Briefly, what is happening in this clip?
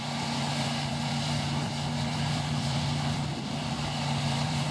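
New Holland CX8040 combine harvester running steadily while harvesting wheat: a constant low diesel engine hum under the rushing noise of its threshing machinery.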